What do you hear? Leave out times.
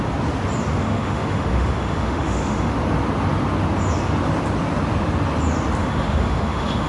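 Steady outdoor background noise.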